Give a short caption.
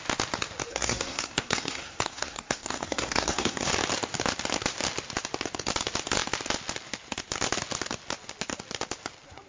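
Firework ground fountain from a Lesli Black Devil XXL assortment burning.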